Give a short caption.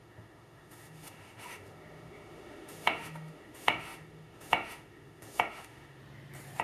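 Kitchen knife slicing a cucumber into thin rounds on a wooden cutting board.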